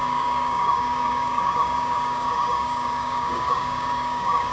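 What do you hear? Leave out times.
JICCODA 10-watt diode laser engraver running while it etches markings into a steel parallel, giving a steady whine with a fainter machine hum underneath.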